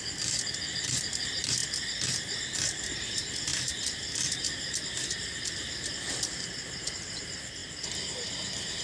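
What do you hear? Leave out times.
A steady chorus of night insects, crickets, runs under frequent small sharp clicks and crackles as a small knife peels and slices red onions and papery garlic skins are pulled off.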